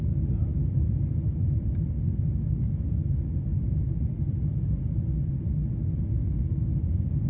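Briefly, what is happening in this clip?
Steady low rumble of a Boeing 777's engines and rushing air, heard inside the passenger cabin on final approach with the flaps extended.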